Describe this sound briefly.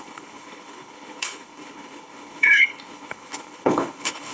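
A few sharp clicks as a USB plug is handled and pushed into a homemade charger box.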